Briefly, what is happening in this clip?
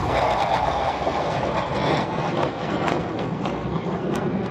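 Jet engine roar from Dassault Rafale fighters flying overhead.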